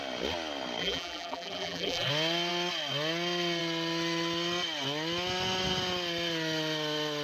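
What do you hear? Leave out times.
Stihl 070 two-stroke chainsaw blipped a few times.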